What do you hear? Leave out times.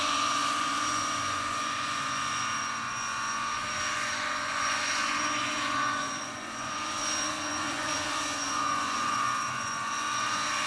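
Large radio-controlled scale model of an AgustaWestland EH101 helicopter flying low and hovering.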